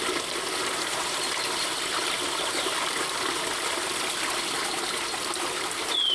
Svatý Jan pod Skalou 40, 266 01 Svatý Jan pod Skalou, Czechia - healing spring of Saint Ivan
the sound of the water running from the spring in the cave of Saint Ivan in the Svatý Jan pod Skalou Monastery.